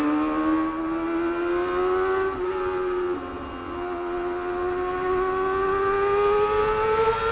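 Kawasaki ZX-25R's 249 cc inline-four engine pulling hard through the gears, its high wail rising steadily in pitch. The pitch drops back at gear changes around two and three seconds in, then climbs again. Wind noise sits underneath.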